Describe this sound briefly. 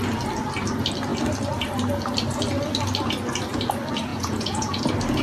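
Beef and potato curry simmering on low heat in an open pot, bubbling with many small irregular pops: the last stage of cooking, letting the oil rise to the surface.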